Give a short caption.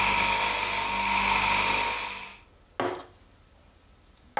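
Bench grinder running, its spinning wheel grinding against a thin piece of a rusty old iron pocket knife.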